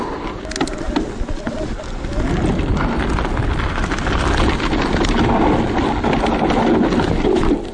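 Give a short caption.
Wind buffeting the microphone over the rumble of an electric mountain bike rolling over rough trail, with occasional sharp knocks and rattles from the bike.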